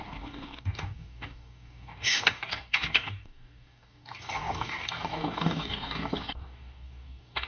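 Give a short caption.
Spiced syrup poured through a silicone funnel into a plastic 2-liter soda bottle of ginger ale, in two spells.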